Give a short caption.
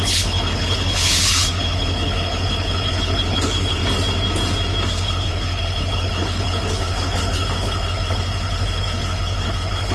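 A passenger train running.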